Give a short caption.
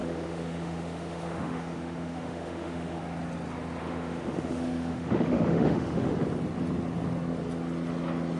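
Steady low drone of a container ship's engine.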